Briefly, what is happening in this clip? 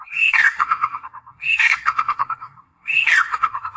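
A teetar (grey francolin) calling loudly over and over. Each phrase opens with a rising note and runs into a quick string of repeated notes.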